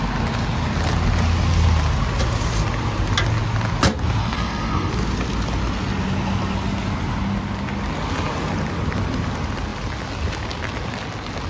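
Heavy rain falling steadily, with a low rumble underneath. About three and a half seconds in there is a sharp knock as a parcel-locker compartment door is shut.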